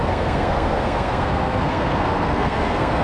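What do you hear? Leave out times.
Steady road noise of a car driving through a road tunnel: tyres on the road and the engine making a continuous low rumble.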